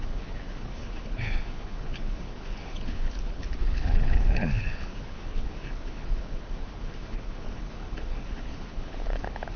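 Wind rumbling on an open microphone over choppy water, with a short low sound falling in pitch about four seconds in and a brief buzzy pulsing near the end.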